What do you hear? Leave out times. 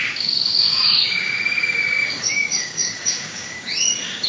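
Birdsong.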